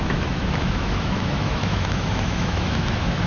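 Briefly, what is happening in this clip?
Steady rain falling on wet paving and on an umbrella overhead.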